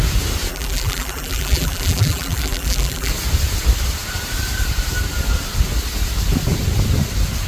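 Wind buffeting the phone's microphone: an irregular, gusty low rumble.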